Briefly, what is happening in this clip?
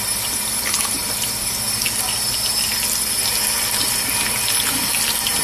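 Kitchen faucet running a steady stream of water into a cheesecloth-lined colander in the sink, rinsing cottage cheese curds, with scattered small splashes and ticks as fingers work the curds apart under the stream.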